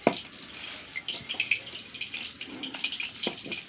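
Wooden rolling pin rolling out chapati dough on a floured board, with a sharp knock about a quarter second in and a smaller knock about three and a half seconds in, over a faint crackling hiss.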